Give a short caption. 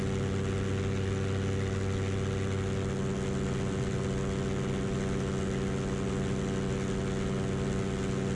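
Paramotor engine and propeller running steadily under power while climbing, a constant even drone with no change in pitch.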